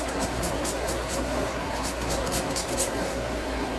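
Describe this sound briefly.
Felt-tip marker scratching faintly on paper as letters are colored in, in runs of quick back-and-forth strokes broken by short pauses.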